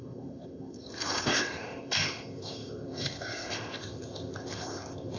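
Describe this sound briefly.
Hands rubbing and mixing dry gram flour with spices in a stainless steel bowl: soft scratchy rustling.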